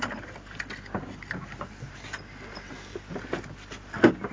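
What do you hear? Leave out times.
Irregular clicks, knocks and rustling as a small sea fish is handled by hand on a boat.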